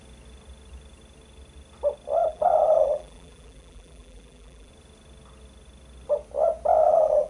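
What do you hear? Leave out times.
Spotted dove cooing.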